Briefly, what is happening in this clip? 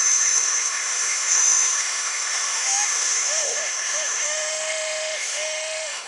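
Small electric motors of a radio-controlled excavator whining as the boom, arm and bucket work and the upper body swings, the pitch rising and falling with each movement.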